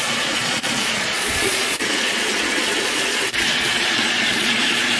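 Bathroom sink tap running steadily, water pouring into the basin as a constant hiss, broken by a few brief dips.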